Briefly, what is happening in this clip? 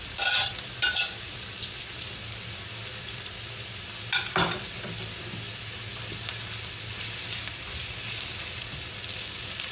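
Sliced onions sizzling gently in olive oil in an enamelled pan, the hiss building as the pan heats. A wooden spoon knocks and scrapes against the pan now and then as the onions are stirred.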